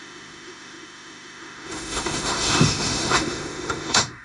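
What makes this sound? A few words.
floppy drive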